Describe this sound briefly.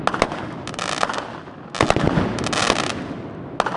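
Aerial fireworks going off in quick succession.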